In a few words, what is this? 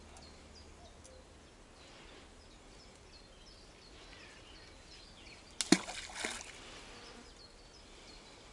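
groundbait splash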